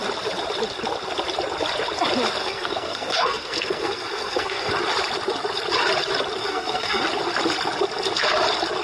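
Water of a small creek trickling steadily while it is scooped up with a metal mug and poured into a large metal pot, with louder splashes about three and a half, six, and eight and a half seconds in.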